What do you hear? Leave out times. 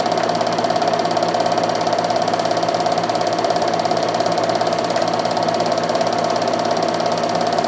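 Film projector running steadily, the even whirr and clatter of its motor and film-pulling mechanism.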